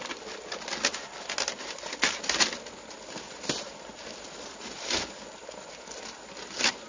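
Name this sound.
dry leaves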